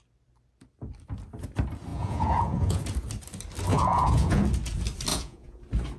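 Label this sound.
sliding door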